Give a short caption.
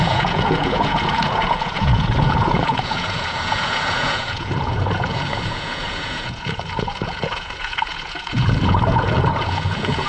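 Scuba diver breathing through a regulator underwater.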